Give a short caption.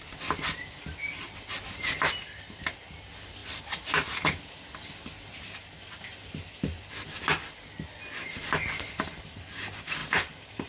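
Kitchen knife slicing apples into wedges on a wooden cutting board.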